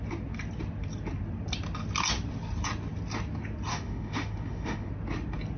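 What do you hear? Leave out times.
A person chewing a tortilla chip dipped in guacamole: a run of small, crisp crunches.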